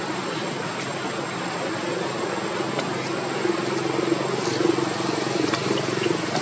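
Outdoor background with a low engine-like drone that grows louder in the second half, over a thin steady high-pitched tone and a few faint ticks.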